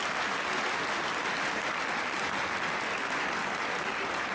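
Large arena crowd applauding steadily, a dense mass of clapping hands.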